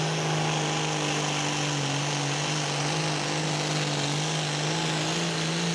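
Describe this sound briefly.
Super Pro Farm pulling tractor's turbocharged diesel engine building revs at the line.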